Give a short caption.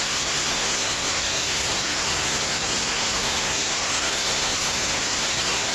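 Loud, steady static hiss with no change, covering any sound of the work on the table.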